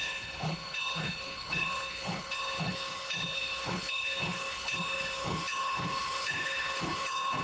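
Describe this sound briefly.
Norfolk & Western 475, a 4-8-0 steam locomotive, passing under power.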